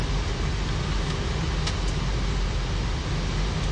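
Steady flight-deck noise of an Airbus A319 on approach: a constant rumble of airflow and engines heard inside the cockpit, even in level throughout.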